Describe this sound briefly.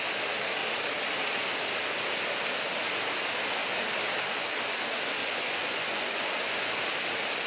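Waterfall pouring onto rocks and into a pool, a steady, even rush of water.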